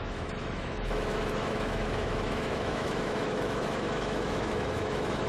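Riding lawn mower's engine running steadily as the mower drives through the field, growing louder about a second in.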